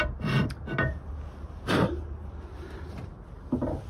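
Bastard file rasping on the edge of a negative carrier's opening: a few short strokes in the first two seconds, the loudest about two seconds in, then a pause and one lighter stroke near the end.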